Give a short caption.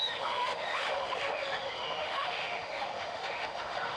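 A dense chorus of birds calling and chattering at once, many short overlapping calls.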